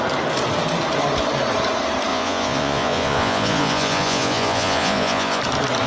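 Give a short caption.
LGB garden-scale model freight train rolling past, its long string of wagons rattling steadily with a stream of fine metallic clicks from the wheels on the track.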